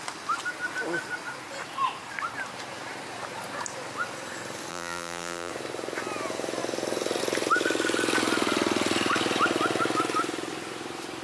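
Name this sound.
motorcycle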